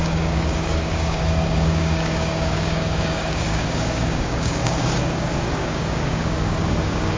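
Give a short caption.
Mercedes-Benz coupe's engine idling steadily, with a few faint clicks over it.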